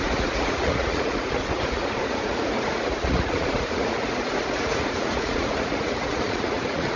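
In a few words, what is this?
rain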